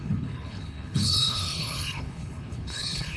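Hungry young tabby kitten meowing three times, high-pitched, each call falling in pitch at its end; the middle meow is the longest and loudest. A steady low hum runs underneath.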